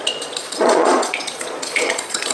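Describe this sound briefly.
Metal fork whisking an olive-oil and lemon-juice dressing in a ceramic bowl, the tines clicking rapidly against the bowl.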